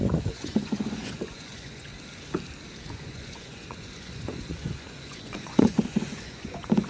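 Water lapping and knocking against a fishing kayak's hull, with irregular dull bumps and splashes; the loudest two come about five and a half and six and a half seconds in, over a faint steady hiss.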